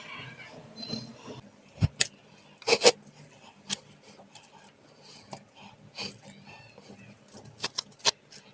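A plastic-gloved hand kneading dough in a ceramic bowl: faint rustling with scattered sharp clicks and knocks, the loudest about two and three seconds in and a quick run of them near the end.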